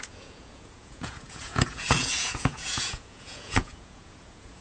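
Handling noise as the felted cat piece on its board is turned on a plastic cutting mat: a few light knocks and taps, with a scraping rub of the board sliding across the mat about two seconds in.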